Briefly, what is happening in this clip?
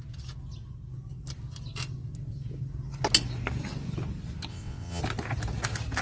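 Scattered sharp metallic clicks and clinks of a spanner on a Honda motorcycle's rear axle nut and wheel hardware, over a steady low background rumble.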